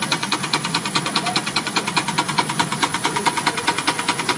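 Miniature model steam engines running off a live-steam boiler, beating at a fast, even rate of about eight strokes a second, with a steady high whine over them.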